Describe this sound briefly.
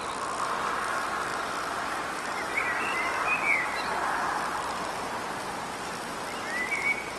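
Outdoor rural ambience.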